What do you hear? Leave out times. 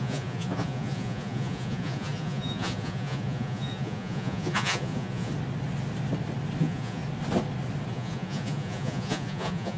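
Light clicks and taps of small metal screws, washers and nuts being fitted by hand into a stepper motor's flange on a plywood motor mount.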